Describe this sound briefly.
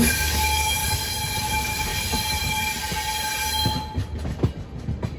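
Passenger train running and rolling into a station, heard from the coach doorway as a steady low rumble of the running gear.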